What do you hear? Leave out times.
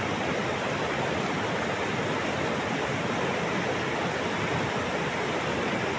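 Steady rushing of a hill stream in spate, fast floodwater running without let-up.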